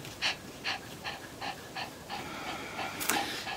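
Small dog panting faintly with its tongue out, quick short breaths at roughly two to three a second.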